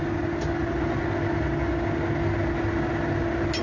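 Metal spatula scraping stir-fried bean sprouts out of a steel wok, with two sharp taps of the spatula on the wok, one about half a second in and one near the end. Under it runs a steady low hum with one constant tone.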